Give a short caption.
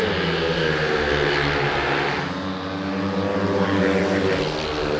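A speedway motorcycle engine running and revving.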